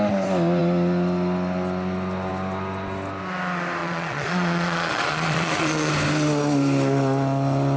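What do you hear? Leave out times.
Rally car engines revving hard on a night stage, the engine note climbing and falling with throttle and gear changes as the cars approach and pull away.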